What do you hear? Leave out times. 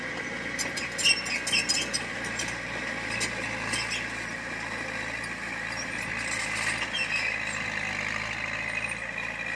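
Heavy diesel earthmoving machinery running steadily, with a constant low engine hum and a steady higher whine.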